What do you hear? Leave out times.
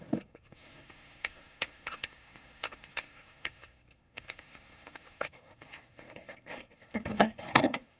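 A flat-bladed metal pry tool scraping and digging into wet, gritty rock around embedded agate nodules: irregular clicks and scrapes of steel on stone.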